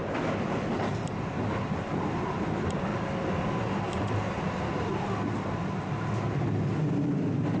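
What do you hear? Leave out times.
Inside the passenger cabin of a 221 series electric train running between stations: a steady rumble of wheels on rail under a low motor hum.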